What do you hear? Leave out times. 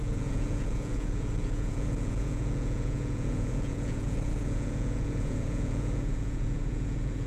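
2006 Isuzu LT133P bus's diesel engine running steadily, its pitch holding level throughout.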